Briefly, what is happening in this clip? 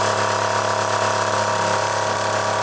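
Electric drive motor spinning an automotive alternator on a test bench: a steady mechanical whine and hum with a rattle. The tone shifts a few times as the load on the alternator changes.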